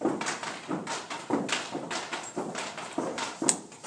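A group stomping feet and clapping hands in unison as a body-percussion routine, sharp beats at about two a second.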